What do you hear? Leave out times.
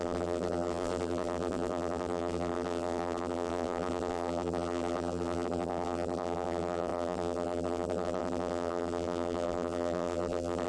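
Docklands Light Railway train running steadily through a tunnel, heard from on board: an even rumble of wheels on rails and running gear, with a faint steady whine held throughout.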